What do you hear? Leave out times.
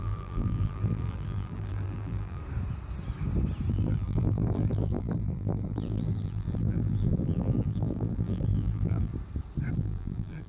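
Outdoor ambience dominated by an uneven low rumble on the microphone, with birds chirping now and then.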